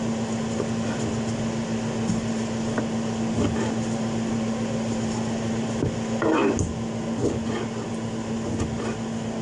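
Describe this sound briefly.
Steady low hum of a kitchen appliance.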